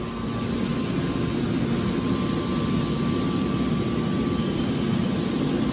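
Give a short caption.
Hydraulic scrap aluminum baler running: the electric motor and hydraulic pump give a steady humming drone.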